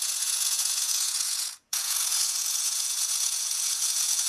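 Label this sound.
gearbox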